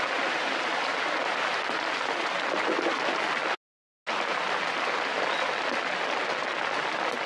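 Steady hiss of water drops falling on leaves, with a few sharp ticks of single drops. The sound cuts out completely for about half a second around three and a half seconds in.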